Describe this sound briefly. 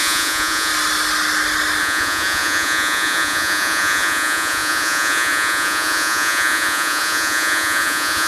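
Electric heat gun running steadily: a constant rush of hot air with a hum, softening a plastic sheet held over it for forming.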